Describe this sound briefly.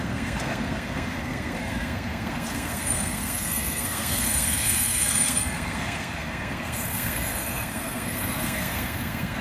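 Intermodal freight train's well cars rolling past: a steady rumble of steel wheels on the rails.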